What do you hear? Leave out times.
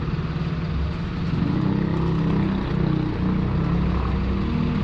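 Town-centre road traffic with a double-decker bus engine running close by.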